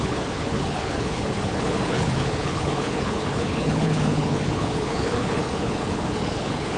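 Honey bees buzzing at a hive entrance: a steady hum of many wingbeats, with a louder, lower buzz swelling about halfway through as a bee flies close.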